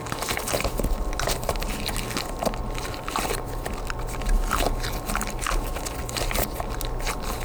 Sound effects > Natural elements and explosions
A taco squishie. Also useful for Liquid & Mud.